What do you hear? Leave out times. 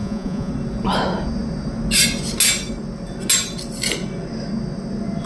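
Tableware handled at a meal: an aluminium soda can put down and a spoon clinking and scraping against ceramic bowls and plates. About half a dozen short, sharp clinks.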